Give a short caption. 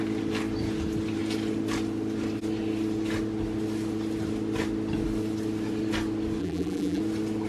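Hands kneading corn tortilla dough in a ceramic bowl: soft wet squishes and small irregular taps against the bowl. A steady low hum runs underneath.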